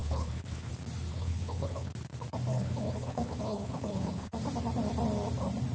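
Fox squirrel calling: quick runs of short, repeated calls, a brief run at the start and a longer one from about two seconds in, heard through window glass.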